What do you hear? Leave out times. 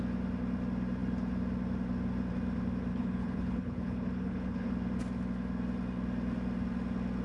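Cummins L10 straight-six diesel engine of a 1990 Champion 740A motor grader idling steadily, with a deep even drone. Three brief clicks sound over it.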